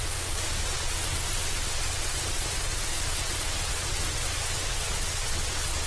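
Loud, steady static hiss with a low electrical hum beneath it: noise on the audio feed rather than any sound from the room.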